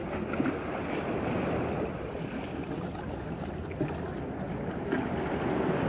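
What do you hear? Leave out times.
Small sea waves washing onto the shore, with wind on the microphone.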